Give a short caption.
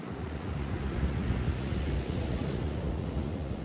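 Heavy storm surf breaking on a beach, with a deep rumble of the waves and wind on the microphone.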